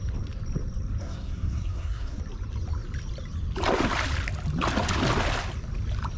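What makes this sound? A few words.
water splash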